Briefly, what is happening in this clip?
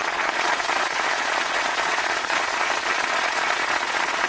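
Crowd applauding steadily.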